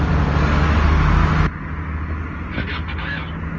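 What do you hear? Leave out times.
Street traffic with a steady low engine hum.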